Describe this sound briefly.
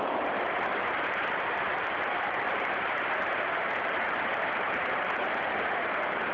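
Large football stadium crowd making a loud, steady roar.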